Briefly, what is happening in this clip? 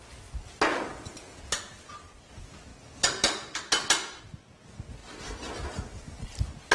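Metal tongs scraping and clicking against a metal sauté pan as tagliatelle is tossed, with the pan shaken on the stove grate.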